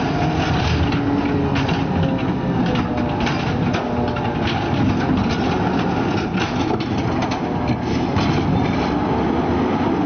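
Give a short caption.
McNeilus ZR automated side-loader garbage truck with a natural-gas engine, revved hard again and again so its pitch keeps rising and falling, with short hisses and knocks throughout.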